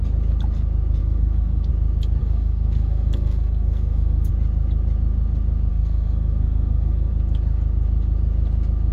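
Truck engine idling steadily, heard from inside the cab as an even low rumble. A few faint clicks of a plastic spoon against a yogurt cup come through at scattered moments.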